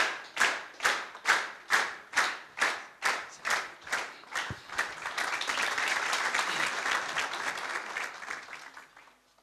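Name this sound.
audience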